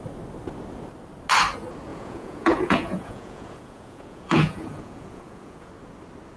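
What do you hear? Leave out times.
Four sharp clicks over faint background hiss.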